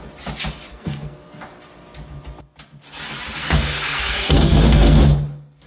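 A cordless drill drives a screw into a shelf bracket. After a few light knocks, its motor starts about three seconds in, runs for about two seconds and grows loudest as the screw seats, then stops.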